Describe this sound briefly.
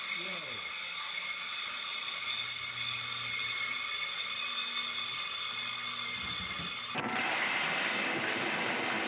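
Replica Frankenstein laboratory machines running.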